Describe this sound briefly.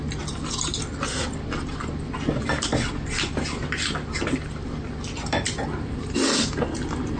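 A person eating: faint chewing with scattered light clicks of chopsticks and a spoon against bowls.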